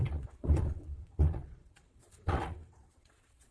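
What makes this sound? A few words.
firewood logs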